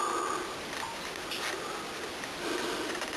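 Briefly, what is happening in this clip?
A person's breathing and sniffing inside a mine tunnel: a few short noisy breaths.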